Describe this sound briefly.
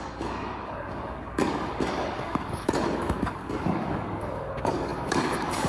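Tennis balls struck by rackets and bouncing on a hard court: a string of sharp, irregularly spaced hits.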